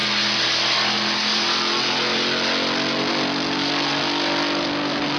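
Drag boat's racing engine running hard at steady high revs, its pitch held and shifting in small steps.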